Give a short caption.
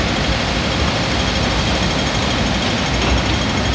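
An engine running steadily, with a fast, even rattle.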